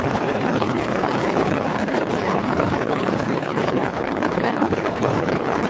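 Steady rush of wind buffeting the microphone of a vehicle travelling at about 50 mph, mixed with vehicle noise. It dips briefly near the end.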